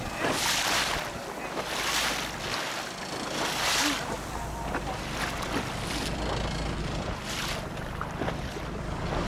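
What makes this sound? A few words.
waves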